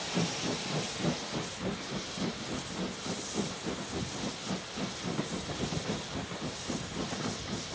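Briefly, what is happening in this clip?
Steam locomotive working under steam, heard from the footplate: quick, even exhaust beats over a constant hiss of steam.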